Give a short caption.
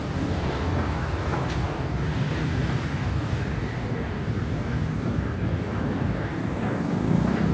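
Road traffic.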